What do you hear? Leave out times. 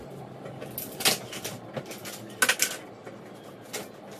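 Several scattered light clicks and knocks of handling as a baby seat is moved and set up, over a faint room hiss.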